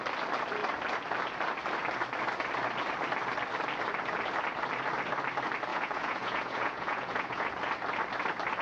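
Audience applauding: many people clapping together at an even level.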